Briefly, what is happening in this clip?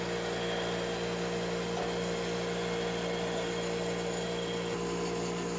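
Thread-bingsu shaved-ice machine running, its motor turning a drum of frozen green-tea ice against the blade and the plate beneath: a steady mechanical hum that starts at once.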